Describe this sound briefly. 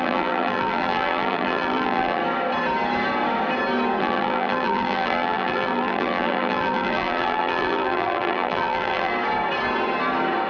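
A ring of ten full-circle church bells sounding in a rapid, continuous stream of strikes as they are rung down. The sound is loud and close, heard from inside the bell chamber.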